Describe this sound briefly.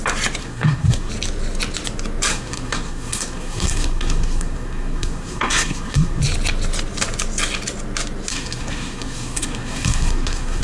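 Trading card packaging being opened and handled, a Mosaic football choice box and its packs: wrappers tearing and crinkling, with cardboard and cards clicking and sliding.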